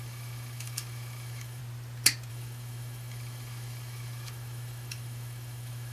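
Needle-nose pliers clicking faintly against enamelled copper magnet wire as one lead is twisted around another, with one sharper click about two seconds in, over a steady low hum.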